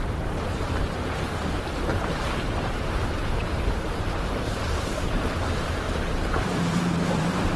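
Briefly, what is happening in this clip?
Boat engines running over choppy water, with wind noise on the microphone.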